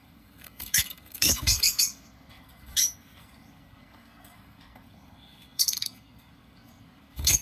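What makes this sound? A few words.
lovebird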